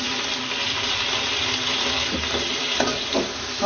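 Freshly added chopped tomatoes sizzling steadily in hot oil in an aluminium kadai with frying onions and potatoes, their juice spitting in the fat. A few light clicks of a metal spatula against the pan come in the second half.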